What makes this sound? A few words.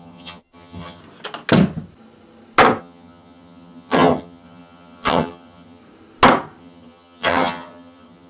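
dishes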